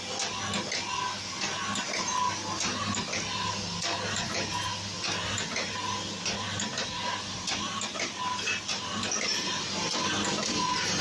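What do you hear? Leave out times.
Homemade electric-driven PCP high-pressure air pump running.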